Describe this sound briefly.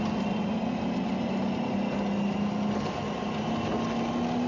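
Open-top ride vehicle running at high speed around a banked track.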